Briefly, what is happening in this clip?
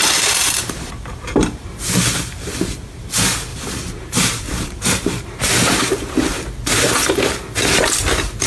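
Crumbly, fluffy green slime being pressed, torn and squished by hand in a glass bowl: dense sharp crackling and tearing.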